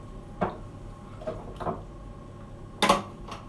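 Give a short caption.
Light clicks and knocks from things being handled on a kitchen counter, about six at irregular spacing.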